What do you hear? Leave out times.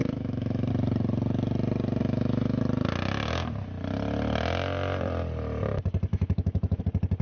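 Honda four-wheeler engine running hard and revving while towing a kayak through a pond and across grass, its pitch rising and falling with the throttle several times.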